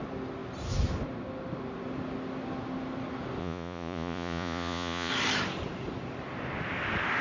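Road traffic going by: a steady rush of noise with vehicles swelling past around the middle and near the end, and a brief loud knock or gust about half a second in.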